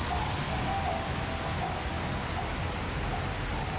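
Steady rumble of street traffic and city noise, with faint scraps of tones above it.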